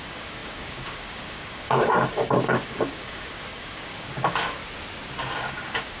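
Hard plastic pieces of a 3D-printed Golden Gun replica clattering and knocking against each other and a wooden tabletop as they are handled and set down: a quick run of about five knocks around two seconds in, then a few lighter taps later on.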